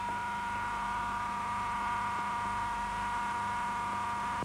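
Small electric motor of a precision machine tool running at speed: a steady whine of several fixed tones that cuts off abruptly about four seconds in.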